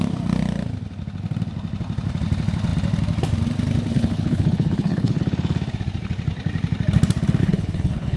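Vintage trial motorcycle engine running under throttle as the bike climbs a steep section, with a brief drop in power about a second in, then pulling steadily again with another burst of throttle near the end.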